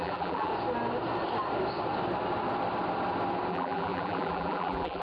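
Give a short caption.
1997 Orion V transit bus with a Detroit Diesel Series 50 diesel engine, running steadily while under way.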